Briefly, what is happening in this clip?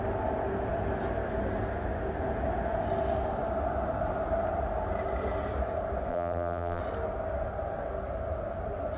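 A train running on the rails.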